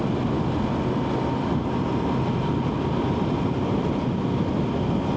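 Motorcycle ride at road speed: steady engine and road noise mixed with wind rushing over the microphone, with a thin steady whine over the top.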